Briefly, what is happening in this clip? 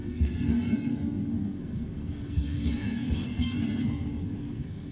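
A diesel locomotive's engine drones steadily with a low hum.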